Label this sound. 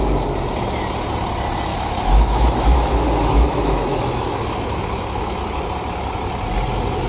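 truck engine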